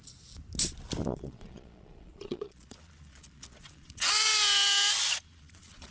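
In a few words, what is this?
power drill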